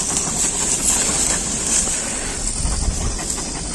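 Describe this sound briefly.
Georgian shepherd dog (nagazi) panting faintly.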